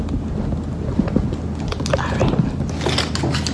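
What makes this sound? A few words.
paper bag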